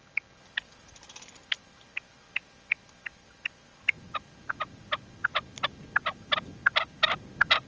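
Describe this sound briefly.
Red-legged partridge calling.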